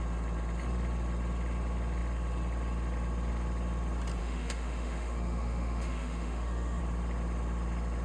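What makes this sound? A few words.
tractor engine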